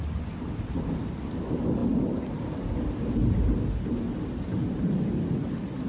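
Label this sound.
thunderstorm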